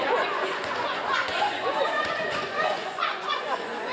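Indistinct overlapping voices of players and bench calling out in a large sports hall, with a few short knocks mixed in.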